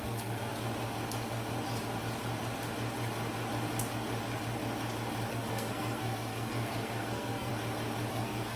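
A steady low hum with a fan-like hiss, as of a motor or fan running, with a few faint light clicks on top.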